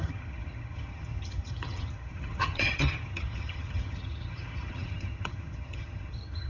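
Kitchen utensils and dishes clinking during food preparation: one sharp clatter about three seconds in and a few lighter knocks, over a low steady hum.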